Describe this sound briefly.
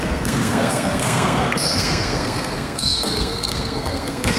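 A basketball game on an indoor court: the ball bouncing on the wooden floor and sneakers squeaking.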